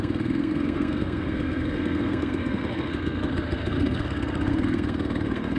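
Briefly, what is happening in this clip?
Motorcycle engine running steadily under way, holding an even pace without big revs.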